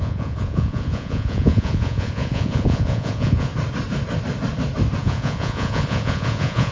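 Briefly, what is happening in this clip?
Norfolk & Western 611, a J-class 4-8-4 steam locomotive, under power and drawing near: a steady run of exhaust chuffs with steam hiss, growing louder throughout.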